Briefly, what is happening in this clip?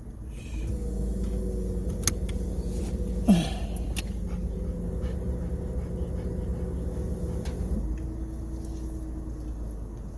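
Car engine hum and road rumble heard inside the cabin while driving.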